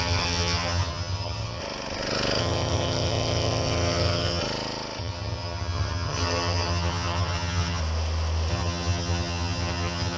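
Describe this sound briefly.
Small petrol engine of a vibrating power screed running steadily at high speed while the screed levels fresh concrete.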